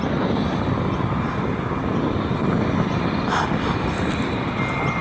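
Distant airliner engines running at low power as the aircraft taxis: a steady, low rumbling hum. A thin high tone joins in about four and a half seconds in.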